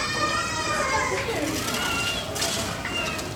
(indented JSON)
{
  "title": "Kortenbos, Den Haag, Nederland - End of the day at the daycare",
  "date": "2013-05-06 17:00:00",
  "description": "Parents collect their children at the daycare.\nRecorded with Zoom H2 internal mice. Some slight wind.",
  "latitude": "52.08",
  "longitude": "4.31",
  "altitude": "8",
  "timezone": "Europe/Amsterdam"
}